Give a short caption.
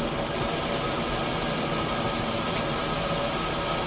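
Steady flight-deck noise of a Boeing 737-400 taxiing with its CFM56 engines at idle: an even hum carrying several steady tones, with a few faint clicks.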